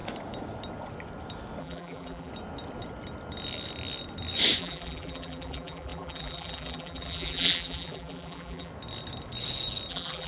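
Spinning reel being cranked to bring in a hooked fish, its gears clicking rapidly, with two short louder bursts near the middle.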